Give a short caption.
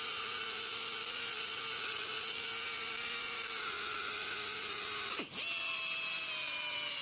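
Pneumatic die grinder fitted with a surface-conditioning disc running steadily, grinding rust and corrosion off the EGR valve's gasket flange to leave a clean mating surface.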